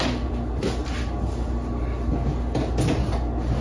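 Picture frames knocking and tapping lightly as they are set in place on top of kitchen cabinets: about five short knocks, the sharpest about a second in, over a steady low hum.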